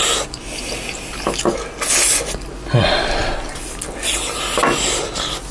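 Close-up mouth sounds of a man chewing a hot mouthful of kimchi fried rice, with breathy huffs through pursed lips because the food is too hot. A sharp click sounds near five seconds in.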